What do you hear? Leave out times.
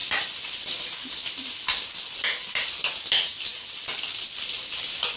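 Steady sizzle of fish shallow-frying in oil on a tawa, with a spoon scraping and clicking against a glass bowl now and then as chopped onion, curd and salt are mixed.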